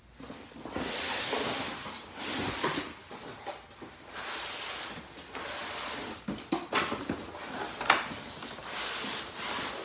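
Cardboard box and packaging rustling and scraping as a drive shaft is pulled out of it, with a few sharp knocks and clicks in the second half.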